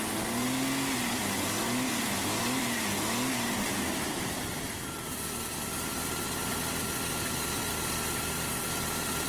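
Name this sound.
car engine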